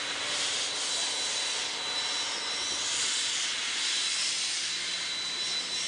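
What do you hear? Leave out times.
Narrow-gauge steam locomotive No. 20 moving off slowly.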